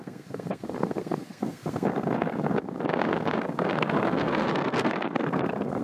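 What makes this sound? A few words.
wind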